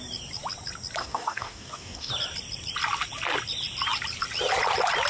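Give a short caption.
Water splashing and sloshing as a person wades into a shallow swamp pond and bathes, in irregular splashes.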